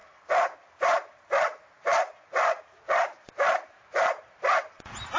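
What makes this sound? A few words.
dog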